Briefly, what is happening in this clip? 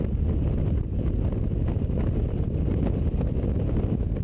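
Touring motorcycle cruising at a steady speed, heard from its own mounted camera as a constant low rumble of wind and road noise with no change in engine pitch.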